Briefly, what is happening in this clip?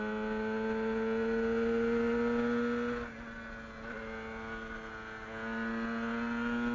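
Two-stroke motorcycle engine, most likely the Yamaha RD400's air-cooled parallel twin, pulling under load at speed.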